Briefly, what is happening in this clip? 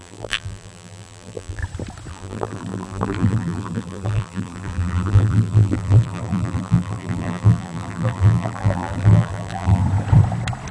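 Muffled underwater sound picked up through a camera's waterproof housing: water rumbling and sloshing against the housing, with many small clicks and knocks.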